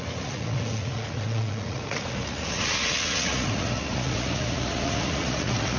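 Truck's diesel engine running steadily as the truck drives, with a short hiss about two and a half seconds in.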